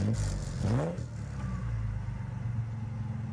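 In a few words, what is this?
car exhaust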